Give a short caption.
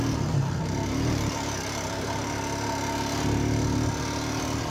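Four-wheeler (ATV) engine running while riding a woodland trail.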